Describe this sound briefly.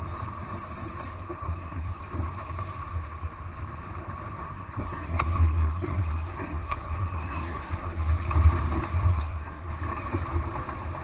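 Water rushing and slapping past the hulls of a small sailing catamaran, with wind buffeting the microphone.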